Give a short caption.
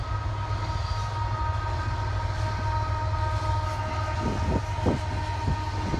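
Union Pacific double-stack freight train rolling slowly past, a steady low rumble of the cars on the rails.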